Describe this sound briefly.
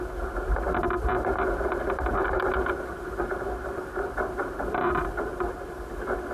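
A-Class catamaran sailing in a light breeze: water washing along the hulls over a steady low hum.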